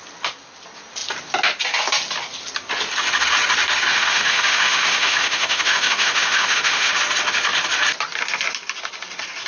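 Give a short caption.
Gloved hands handling and working small metal moka pot parts in a plastic tub.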